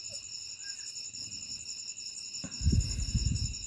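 Crickets chirping steadily, a rapid high pulsing that repeats several times a second. A brief low rumble, about a second long, comes near the end.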